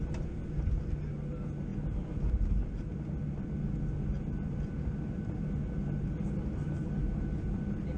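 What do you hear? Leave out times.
Cabin noise of a Boeing 737-800 taxiing, heard from a window seat over the wing: its CFM56-7B turbofans running at taxi power with a steady low hum and a faint high whine.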